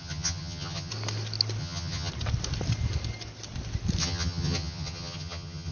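Footsteps on a brick walkway: irregular short knocks, about two a second.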